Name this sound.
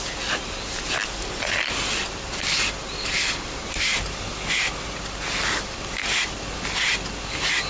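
cat brush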